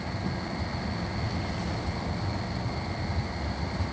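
Marine engines running steadily alongside a ship: a continuous low rumble with a faint, steady high whine over it.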